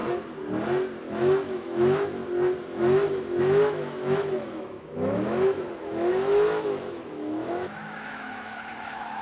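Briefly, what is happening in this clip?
Cars doing donuts and burnouts: engines revving hard, their pitch swinging rapidly up and down, over squealing, skidding tyres.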